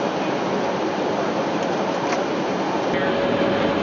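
Steady cabin noise of a Boeing E-3 Sentry AWACS in flight, a loud even rush of engines and airflow. About three seconds in, the sound changes at a cut to a deeper rumble with a faint steady hum.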